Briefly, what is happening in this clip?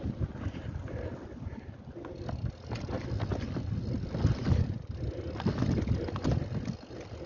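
Mountain bike ridden over a rough cross-country dirt trail: tyre noise and the bike rattling over bumps, with many sharp knocks scattered throughout. Voices are heard at times.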